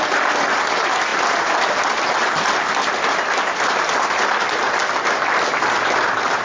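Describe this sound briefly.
A roomful of people applauding.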